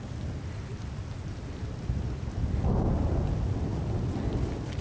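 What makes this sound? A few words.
thunder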